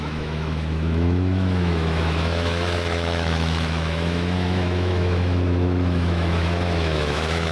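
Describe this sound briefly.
800 cc big-bore two-stroke snowmobile engine being ridden hard.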